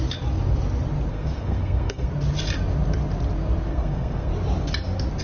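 Scattered light clicks and taps of kitchen containers and a glass bowl as salt and ground black pepper are added to a soy-sauce and ketchup mixture, over a low steady background hum.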